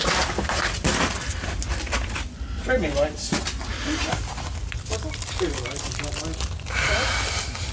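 Boots crunching and scraping over loose blasted rock, with scattered sharp clicks of rock fragments shifting underfoot, over a steady low rumble.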